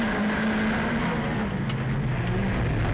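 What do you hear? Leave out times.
Autocross race car's engine heard from inside the cockpit, held at high revs under load.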